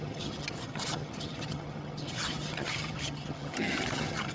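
Paper rustling and light handling at a lectern, soft scattered rustles and clicks picked up by the lectern microphone, with a brief low sound falling in pitch near the end.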